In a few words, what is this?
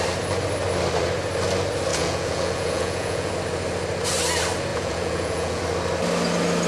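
forestry machine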